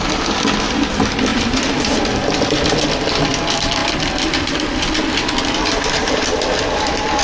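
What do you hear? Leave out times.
Model railway tank locomotive running with a coach: the steady whir of its electric motor and wheels on the track, with many small clicks.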